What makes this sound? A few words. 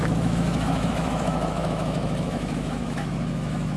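van engine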